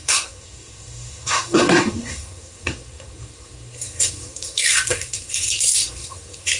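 Eggs being cracked by hand over a plastic bowl: a few light taps, a sharp knock about two seconds in, then crackling of eggshell being pulled apart.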